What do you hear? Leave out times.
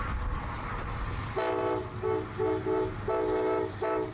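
Amtrak Silver Meteor passenger train passing through a railroad interlocking at about 25 mph. Its diesel locomotive sounds its horn.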